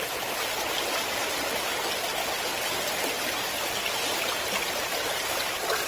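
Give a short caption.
A fast-flowing stream rushing over rocks.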